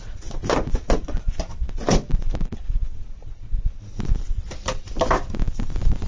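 Plastic Blu-ray cases being handled and slid along a wooden shelf: a string of clicks, clacks and scrapes over a steady low rumble of the phone being handled.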